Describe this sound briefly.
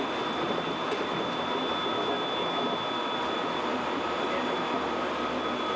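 Korail 311000-series electric multiple unit heard from inside the car while running at speed.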